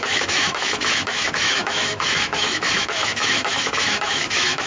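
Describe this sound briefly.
A sanding block rubbed in quick back-and-forth strokes along a bass guitar's fingerboard, sanding the board level after the frets have been pulled.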